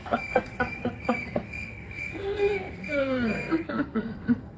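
A person laughing in short, even ha-ha pulses, about four a second, then a few wavering, gliding laughs, over a steady high cricket chirping played as the "crickets" gag for a joke that fell flat.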